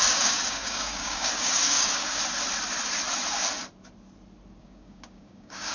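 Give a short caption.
Coins being slid around on the metal lid of a tin coin bank.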